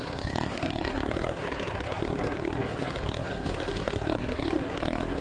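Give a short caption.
Performance mini bike's small engine running under way, its note rising and falling again and again as the throttle is worked, with steady wind noise on the microphone.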